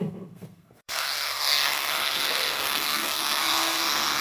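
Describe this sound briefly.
Electric toothbrush buzzing steadily while brushing teeth.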